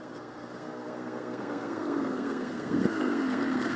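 Off-road dirt bike engine approaching up a gravel climb, growing steadily louder, its pitch falling and rising as the rider works the throttle.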